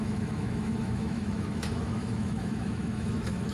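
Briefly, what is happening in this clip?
A steady low mechanical hum runs throughout, with a few light clicks of a ladle against a stainless steel stockpot of soup.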